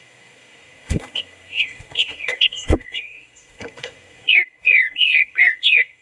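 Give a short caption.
Green-winged saltator (trinca-ferro) giving short high calls.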